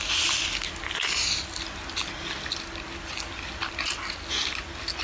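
Biting into and chewing a homemade crumb-coated cheese hot dog on a stick, heard as a few sharp crunches among quieter chewing. The loudest crunch comes about a second in.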